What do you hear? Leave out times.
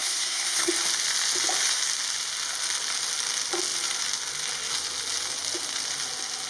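Chilli parotta, torn parotta pieces with capsicum and onion in oil, sizzling in a frying pan while a wooden spatula stirs it, with scattered light knocks of the spatula against the pan.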